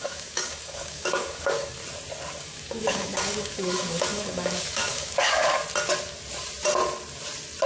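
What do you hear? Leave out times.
Metal wok spatula knocking and scraping against a non-stick wok as lemongrass, garlic and chicken are stir-fried, over a steady sizzle of frying. The sharp knocks come in irregular clusters.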